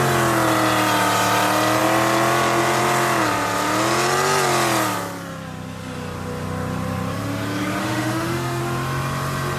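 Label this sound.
car engine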